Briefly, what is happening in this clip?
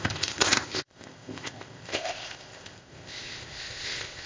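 Slime being pressed, kneaded and pulled apart by hand, making irregular crackling, tearing and popping sounds. The sounds are loudest through the first two-thirds, drop suddenly to a quieter stretch.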